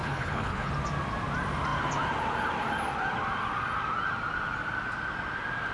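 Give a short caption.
An emergency-vehicle siren wailing.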